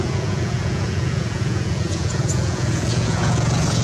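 An engine running steadily: a loud, even low rumble with a fast pulse in it.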